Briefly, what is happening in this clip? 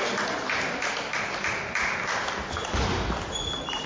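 Table tennis balls clicking and pinging on tables and bats from rallies elsewhere in a sports hall, over a background of chatter.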